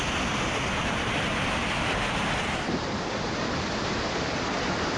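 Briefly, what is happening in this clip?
Whitewater rapids rushing, heard close up from a kayak as a steady roar of water.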